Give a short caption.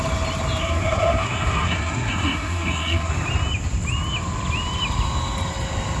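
Whine of a 1/14-scale Tamiya RC semi truck's electric motor and gearbox as it drives towing a boat trailer on wet pavement, the pitch slowly rising and falling with its speed.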